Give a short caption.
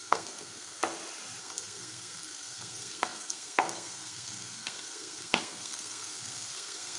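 Diced onions frying in hot oil in a stainless steel pot: a steady sizzle, broken by about nine sharp knocks as a wooden spatula scrapes the onions off a plate into the pot.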